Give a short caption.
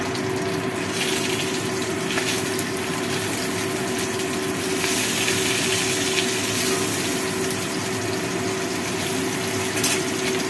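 Steady kitchen hum with a constant low tone throughout, broken by a few sharp clinks.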